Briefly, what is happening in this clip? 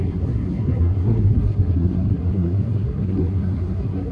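Steady low rumble of a moving train heard from inside the carriage, its wheels running along the rails, with a few faint clicks.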